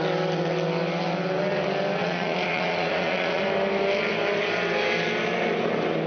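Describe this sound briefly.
Four-cylinder mini stock race car engine running hard at speed.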